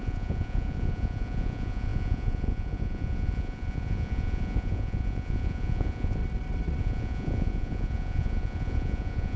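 Wind buffeting the microphone of an electric motorcycle at speed, with the steady high whine of the 2009 Zero MX's electric motor and chain drive underneath, geared on a 22-tooth sprocket. The whine holds at a constant pitch, as at a steady cruise.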